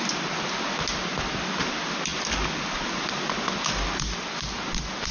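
Knife blade chopping at a wooden stick: a run of sharp knocks that starts about a second in and grows louder and quicker, about three a second near the end.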